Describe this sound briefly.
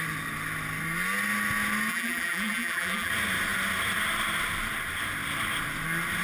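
Arctic Cat Sno Pro snowmobile's two-stroke engine heard on board during a trail ride, revving up and easing off over and over, with a steady rushing hiss underneath.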